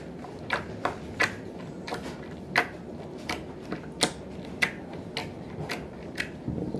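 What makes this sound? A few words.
slime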